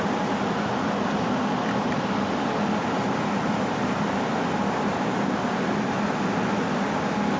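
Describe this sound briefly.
High-speed fan running flat out, blowing air through a water-to-air radiator.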